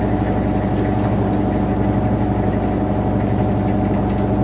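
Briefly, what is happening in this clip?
Washing machine drum spinning.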